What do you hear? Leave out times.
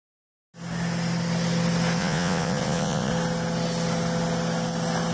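Truck-mounted carpet cleaning machine running while its extraction wand sprays and vacuums a carpet.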